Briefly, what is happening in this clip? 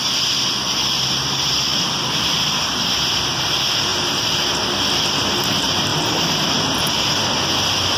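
Night insects calling in a steady, high, finely pulsing chorus.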